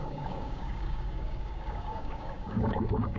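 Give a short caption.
Water sloshing and gurgling around the camera, with about six irregular louder surges, over a steady low hum.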